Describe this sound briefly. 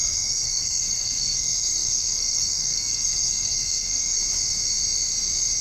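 Steady chorus of rainforest insects, high-pitched and unbroken.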